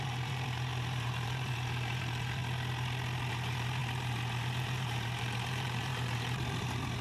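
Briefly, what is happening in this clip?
Swaraj 744 tractor's three-cylinder diesel engine running at a steady speed, driving a tractor-drawn straw reaper through wheat stubble.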